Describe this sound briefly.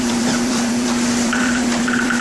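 Steady electrical hum with a faint hiss: the room tone of a living room.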